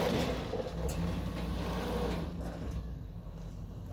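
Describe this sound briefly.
Old GMC truck engine running steadily at idle, dipping quieter for a moment.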